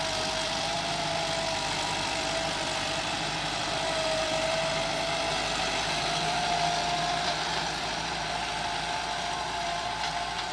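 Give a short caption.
Massey Ferguson MF 385 tractor's four-cylinder diesel engine running steadily under load while pulling an 11-tine cultivator through the soil. Its drone carries a slightly wavering whine.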